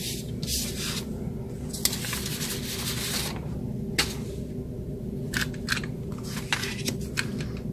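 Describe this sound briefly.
Cardstock sheets being handled on a desk: paper sliding and rustling in two longer stretches, with scattered light clicks and taps.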